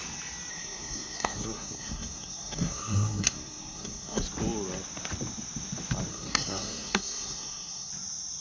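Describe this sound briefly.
Steady high-pitched chirring of an insect chorus, with scattered short clicks and knocks of fishing gear.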